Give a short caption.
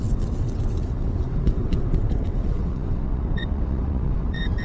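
A handheld metal-detecting pinpointer sounding off over a buried metal target.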